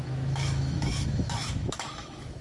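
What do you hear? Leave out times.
Metal spoon scraping and clinking against a metal pan as sauce is scraped out onto a plate.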